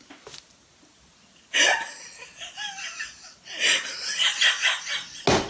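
A woman laughing in short, breathy bursts after a quiet start, with a sharp, loud thump near the end.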